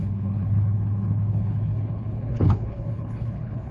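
Steady low machine hum, with one short, sharp sound that drops quickly in pitch about two-thirds of the way in.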